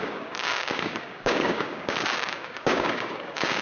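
Fireworks display: aerial shells bursting with sharp bangs roughly once a second, with a continuous noisy hiss between the bangs.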